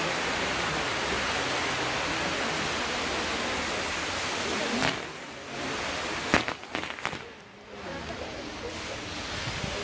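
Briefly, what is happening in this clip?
Fireworks-castle spark wheels and fountains burning.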